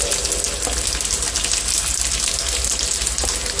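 Fish-filled dumplings pan-frying in a shallow layer of oil in a nonstick pan: a steady sizzle with fine, fast crackles, browning the dumplings' bottoms.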